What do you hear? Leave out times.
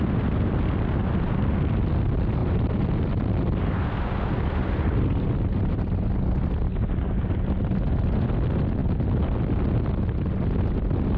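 Gyroplane in flight heard from its open cockpit: a steady engine and propeller drone under heavy wind rush on the microphone.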